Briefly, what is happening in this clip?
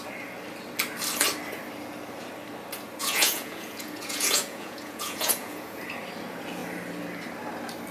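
Bites and chewing of juicy watermelon slices.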